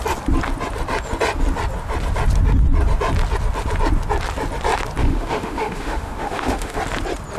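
St Bernard panting heavily as it walks on the lead, with short crunches of footsteps on gravel. A louder low rumble swells about two and a half seconds in.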